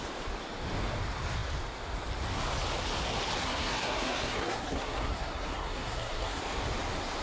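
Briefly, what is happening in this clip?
Small sea waves breaking and washing around a wading angler, with wind buffeting the microphone.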